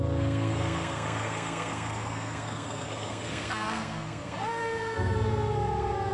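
Fire engine's engine running with loud road noise that starts suddenly just after the beginning; about four and a half seconds in, its siren rises quickly to a high tone and then slowly falls in pitch.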